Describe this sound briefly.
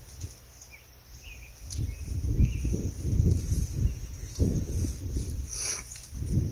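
Wind buffeting the microphone in gusts.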